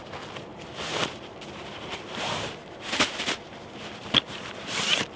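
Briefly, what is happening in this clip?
A zip being pulled in several short, uneven strokes.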